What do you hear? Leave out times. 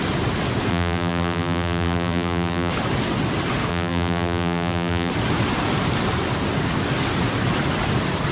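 Whitewater rapids of a mountain river rushing over boulders: a steady, full rush of water.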